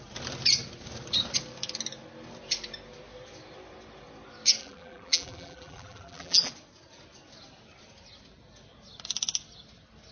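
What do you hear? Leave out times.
Lovebirds chirping.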